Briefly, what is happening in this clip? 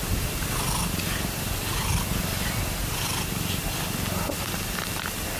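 Domestic cat purring, a faint steady rumble.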